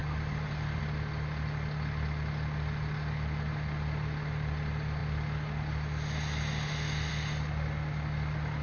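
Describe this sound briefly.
Heavy diesel engines of fire engines running steadily at a fireground, a low hum.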